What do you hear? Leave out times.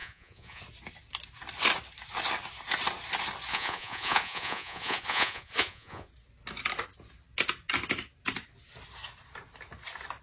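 US dollar bills being counted by hand, one note after another flicked off the stack with crisp paper rustles and snaps. Clacky key presses on a round-keyed desk calculator are mixed in.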